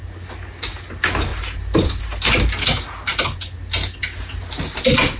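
Clothes hangers clicking and scraping on a closet rod as garments are hung up: a string of irregular clicks and short scrapes, the loudest about five seconds in.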